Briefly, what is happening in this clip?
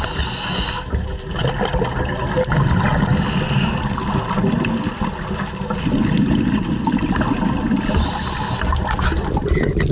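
Muffled underwater noise picked up by a submerged camera.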